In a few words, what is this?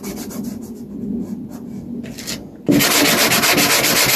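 sanding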